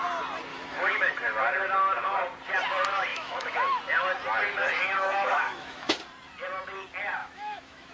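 Indistinct speech from the race announcer over the public-address system, with a steady low hum underneath. There is a sharp click about five and a half seconds in, and the voices thin out in the last few seconds.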